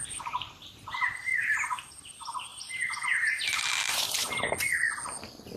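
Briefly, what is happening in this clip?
Birds chirping.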